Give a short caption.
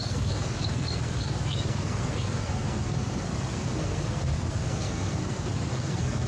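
Steady rushing outdoor background noise.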